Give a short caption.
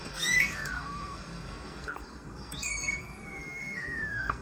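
A very young kitten mewing.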